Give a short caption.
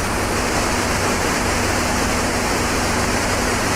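Steady hiss with a faint low hum and nothing else heard: the background noise of an archival film transfer.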